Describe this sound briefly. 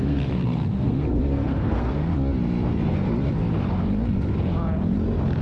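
A 250cc motocross bike engine, heard from the rider's onboard camera, revving up and down repeatedly as the throttle is worked, under a constant rush of wind and track noise.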